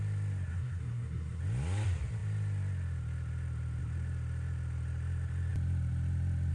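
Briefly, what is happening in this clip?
Triumph Speed Triple 1200 RS inline three-cylinder engine idling through an SC-Project SC1-R GT carbon slip-on silencer.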